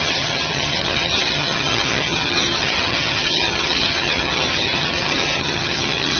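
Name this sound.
machine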